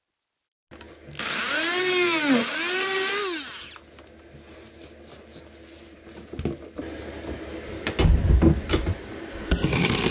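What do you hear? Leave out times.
Dremel Multi-Max MM30 oscillating multi-tool cutting into the bottom of a wooden door casing in three short bursts, its whine rising and falling in pitch within each burst. Between the bursts come scattered knocks and handling sounds.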